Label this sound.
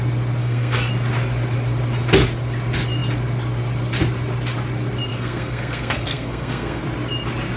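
machine hum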